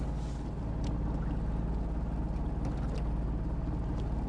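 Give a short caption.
Fishing boat's engine running steadily with a low, even hum that does not change.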